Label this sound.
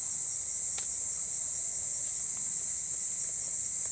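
insects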